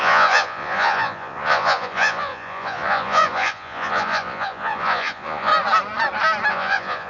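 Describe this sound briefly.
A flock of geese honking as they fly overhead.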